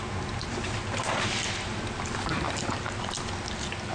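Dachshund chewing food, with faint, scattered crunches and clicks of its teeth.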